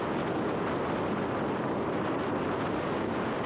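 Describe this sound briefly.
Steady wind rush on a helmet-mounted microphone mixed with road noise from a scooter cruising at a constant speed, with a few brief swells of hiss.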